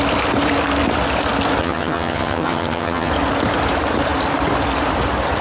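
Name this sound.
footsteps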